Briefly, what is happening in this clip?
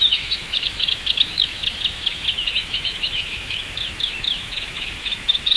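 Bird calling in a continuous, rapid chattering trill of high notes that swells and eases in strength without a break.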